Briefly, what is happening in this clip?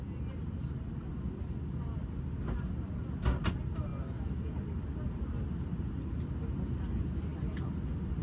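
Steady low rumble of cabin noise inside an Airbus A320 as it moves off on the ground.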